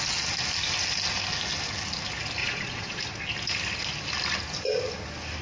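Hilsa fish sizzling in mustard oil and mustard paste in a pan as water is poured in from a steel flask, with crackles and water running into the pan; the sizzle fades steadily as the water goes in. A short knock about four and a half seconds in.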